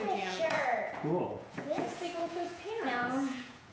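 Children and adults talking indistinctly, with a single sharp click of plastic toy pieces knocking together a little under a second in.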